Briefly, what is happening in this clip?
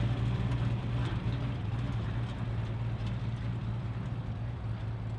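Old pickup truck's engine running steadily at low revs as the truck drives away, growing gradually fainter.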